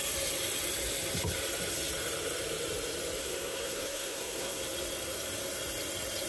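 Water running steadily from a kitchen faucet into the sink, with one short knock about one and a half seconds in.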